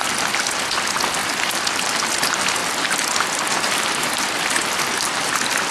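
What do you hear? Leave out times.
Heavy rain falling steadily: a dense, even hiss of drops with many small sharp drop impacts scattered through it.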